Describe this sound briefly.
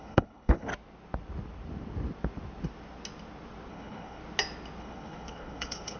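Sharp metallic clicks and clinks of a hand tool working on the engine's steel exhaust pipes and their fittings.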